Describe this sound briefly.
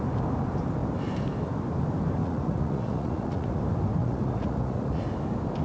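Steady outdoor background noise, an even rumble and hiss with no clear pattern.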